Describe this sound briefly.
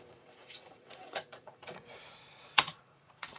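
Scattered clicks and light knocks from hands working at the computer.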